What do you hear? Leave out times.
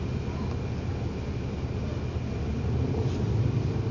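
The Cummins ISL9 diesel of a 2011 NABI 416.15 transit bus, heard from inside the cabin, running steadily at an even pitch with no revving. A faint steady high tone sits above it.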